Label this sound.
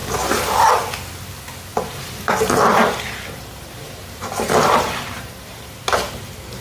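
stirring spoon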